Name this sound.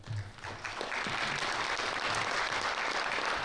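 applause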